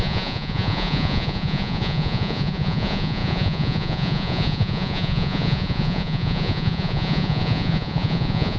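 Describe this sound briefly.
Inside the cabin of a moving diesel railcar: a steady loud rumble of wheels on track and running gear.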